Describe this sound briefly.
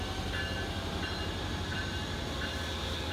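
Siemens Charger diesel locomotive running at the platform.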